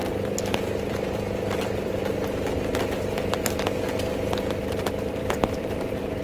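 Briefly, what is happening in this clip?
An engine running steadily with a low, even hum, with scattered sharp clicks over it.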